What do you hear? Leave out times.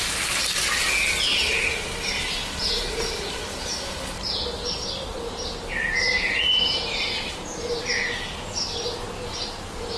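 Small birds chirping and calling over and over, in short high notes and quick two-tone phrases.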